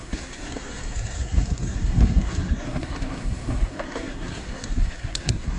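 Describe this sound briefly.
Wind buffeting the camera microphone while riding, swelling and easing in gusts, over a faint steady hum.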